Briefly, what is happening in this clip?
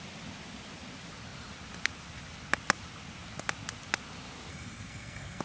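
Wood campfire crackling.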